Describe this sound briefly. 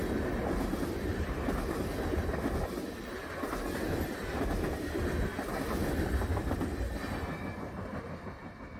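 Freight train's tank cars rolling past close by, the wheels clattering over the rail joints in a steady rumble.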